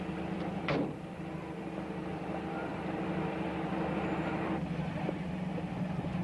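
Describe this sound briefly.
Car engine running steadily.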